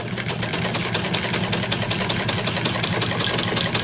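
1924 Singer class 15 sewing machine running on its belt-driven electric motor, stitching fabric with a rapid, even clatter of needle strokes over the motor's hum. It is sewing straight stitch at its longest stitch length.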